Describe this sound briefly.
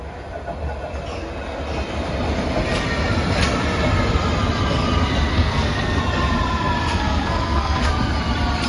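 London Underground S7 Stock train running through the station.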